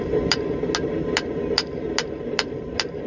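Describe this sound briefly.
Ball-peen hammer striking a red-hot railroad spike on a section of railroad rail used as an anvil, hand forging.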